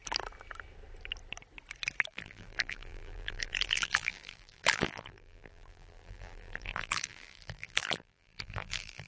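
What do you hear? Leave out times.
Sea water sloshing and splashing around a camera lowered over the side of a small boat and under the surface, with many sharp knocks and bumps.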